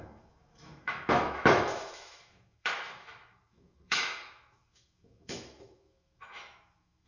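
Metal tools and small hardware clinking and knocking against a table and a hydraulic control valve's metal body as the valve is taken apart by hand: about seven separate knocks, the loudest about one and a half seconds in.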